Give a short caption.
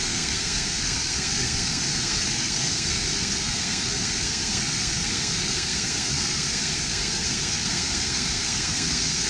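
Waterfall: water tumbling over rocks in a steady, unbroken rush.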